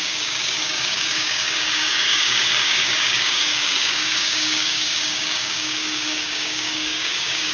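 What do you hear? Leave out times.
Bachmann N-scale diesel locomotives running on Kato track: a steady hiss of small wheels and motors with a thin motor whine. The whine climbs as the speed is turned up.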